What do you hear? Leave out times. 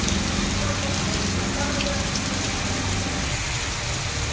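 Steady light rain falling on wet ground and leaves, an even hiss.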